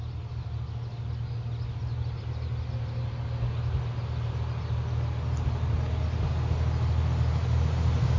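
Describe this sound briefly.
Kanto Railway KiHa 5000-series diesel railcar No. 5002 approaching, its engine a low steady sound that grows steadily louder.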